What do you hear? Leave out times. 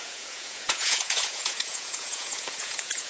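Machete and knife cutting green wooden sticks: irregular chops, knocks and clicks, with rustling in leaf litter between them.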